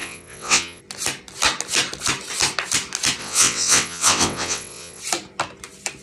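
A tarot deck being shuffled by hand, with packets of cards snapping against each other in sharp clicks about three times a second. The clicks thin out and stop about a second before the end.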